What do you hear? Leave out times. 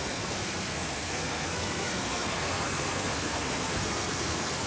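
Steady rush of a stream running over rocks.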